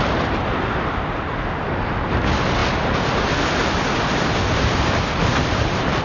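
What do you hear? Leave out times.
Wind buffeting an action camera's microphone while a mountain bike descends a rough dirt trail, the tyres and frame rattling over bumps: a dense, steady rushing noise with frequent knocks.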